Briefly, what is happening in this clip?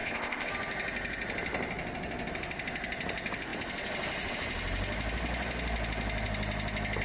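Backhoe loader at work.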